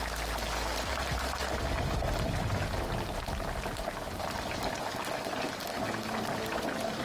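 Hake pieces frying in hot oil in a pan: a steady sizzle with many small pops and crackles scattered throughout.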